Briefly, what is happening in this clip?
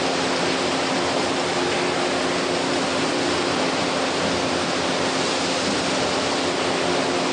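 International Baler TR12-T100 two-ram baler running steadily while baling old corrugated cardboard: a loud, constant mechanical noise with a steady hum underneath.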